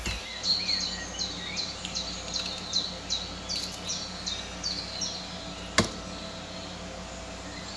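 An egg cracked with a dull knock against the rim of a bowl, followed by a small bird chirping over and over, about two short high chirps a second, for several seconds. A single sharp click about five and a half seconds in is the loudest sound.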